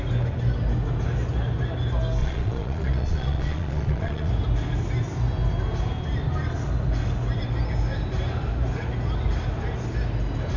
neoscenes: late night George Street